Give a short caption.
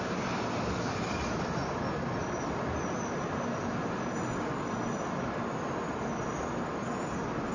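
N700-series Shinkansen train running slowly alongside the platform, a steady loud rush of wheels and running gear as its cars pass.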